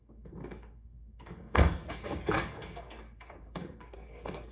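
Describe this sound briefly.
Glimåkra standard wooden floor loom weaving overshot: wooden boat shuttles are thrown and caught through the shed, with clattering of wood between picks.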